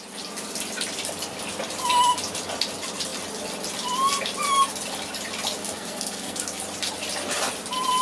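Baby macaques giving short, wavering, whistle-like coo calls, several times and mostly in pairs, over a steady hiss of running water.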